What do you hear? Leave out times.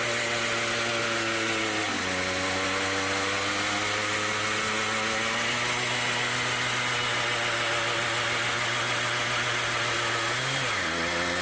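Simson Star moped's 50 cc two-stroke single revving hard and held at high revs, driving the rear tyre spinning in place for a burnout.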